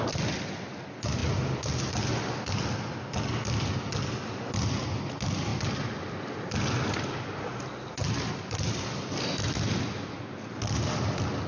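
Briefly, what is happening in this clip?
Basketball dribbled over and over on a sports-hall floor, each bounce a sharp smack that echoes around the large hall.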